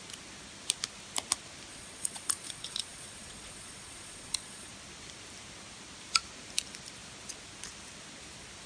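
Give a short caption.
Scattered faint clicks and crinkles from fingers handling a small plastic jar of UV gel and picking at its foil seal, with near silence between them.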